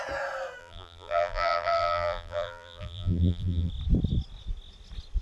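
A rooster crowing twice: one crow ends about a second in, and a second crow follows right after, about a second and a half long. A steady high tone runs underneath, and there is low rumbling in the second half.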